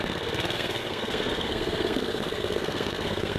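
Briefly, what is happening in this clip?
Minibike engine running as the bike is ridden, its pitch drifting with the throttle.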